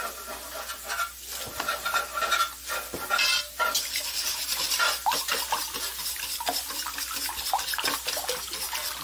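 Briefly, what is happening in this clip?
Wire whisk beating raw eggs in a stainless steel mixing bowl: a rapid run of clinks and scrapes of wire against metal.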